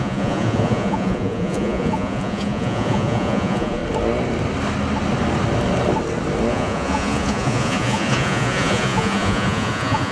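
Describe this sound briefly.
A snow blower's petrol engine running under load as it throws heavy wet snow and slush.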